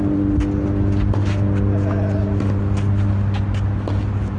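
Tennis balls struck by rackets in a doubles rally: sharp pops about every second and a half, the loudest about halfway through. A steady low hum runs underneath.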